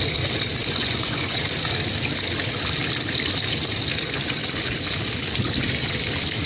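A small stream of water spilling down between boulders and splashing into a shallow, stony pool: a steady trickling and splashing, with most of its hiss high up.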